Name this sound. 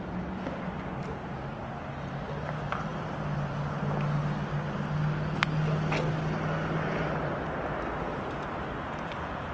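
vehicle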